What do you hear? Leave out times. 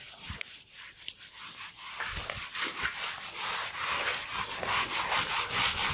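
Whiteboard eraser rubbed back and forth over a whiteboard, wiping off marker writing.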